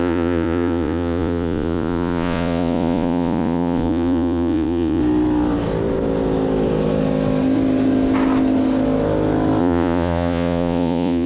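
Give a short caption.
Aprilia Tuono 660's parallel-twin engine at track pace, its pitch repeatedly climbing as it pulls through the gears and falling back on shifts and braking, with wind rush over the microphone.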